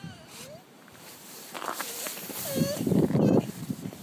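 A toddler's high, wavering voice babbling and whining, with a louder burst of sound near the end.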